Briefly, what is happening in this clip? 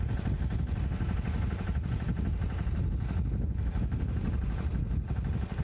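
Saneda, a small homemade farm tractor, with its engine running steadily and evenly as it pulls an inter-row weeding cultivator through a cotton field.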